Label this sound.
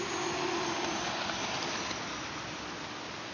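car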